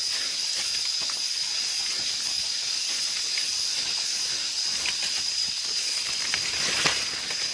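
Footsteps and rustling of tall grass and leaves brushing against hikers on an overgrown trail, over a steady high hiss with a thin whine. One louder rustle comes about three-quarters of the way through.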